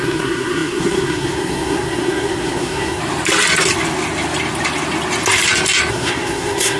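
Water splashing as a hand plunges into a basin of water after freshwater prawns: one splash about halfway through, then a quick flurry of two or three more near the end, over a steady low hum.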